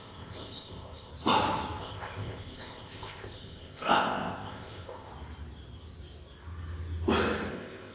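A weightlifter's forceful breaths while straining through seated Smith-machine shoulder presses: three hard exhalations, about three seconds apart, one with each push of the bar.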